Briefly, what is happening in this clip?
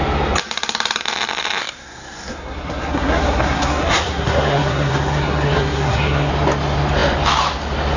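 MIG welder's arc crackling and buzzing in short runs as steel hinges are tack-welded onto a steel tank. The runs start and stop abruptly several times, over a steady low hum.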